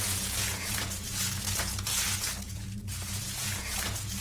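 Plastic candy wrappers crinkling and rustling as hands rummage through a bowl of wrapped Halloween candy, a continuous crackle that thins briefly about three seconds in.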